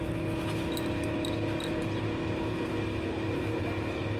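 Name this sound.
glass bottle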